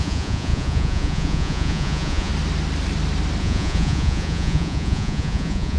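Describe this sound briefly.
Steady wind and water rushing past a sailing catamaran under way at sea, with a constant low hum underneath.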